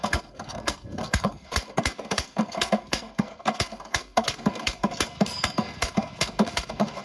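Replica M1862 .58-calibre Gatling gun being hand-cranked and firing a steady rapid string of sharp reports, roughly four or five a second, that stops right at the end.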